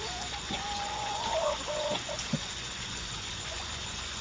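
Domestic chickens clucking, with drawn-out calls for the first couple of seconds, then quieter. A single short knock about halfway through stands out as the loudest sound.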